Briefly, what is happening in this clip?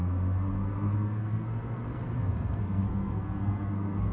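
Street traffic.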